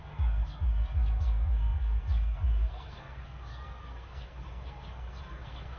Tempelhofer Feld, Berlin, Deutschland - summer evening, soundsystems
one of my favourite places on Tempelhof revisited on a summer weekend evening. distant hum of thausands of people in the park, deep frequencies of a sound system all over the place.
(SD702, Audio Technica BP4025)